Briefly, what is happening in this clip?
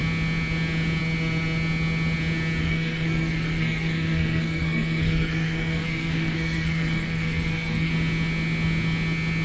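Electric motor and propeller of a Slowstick RC plane, heard from on board.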